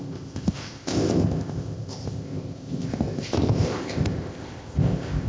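Footsteps walking along a cave path, with a few sharp knocks or scuffs among them; the loudest comes about three and a half seconds in.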